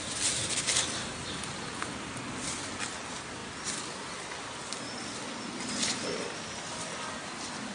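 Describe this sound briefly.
Hens foraging in grass, with faint scattered ticks and rustling as they peck and scratch.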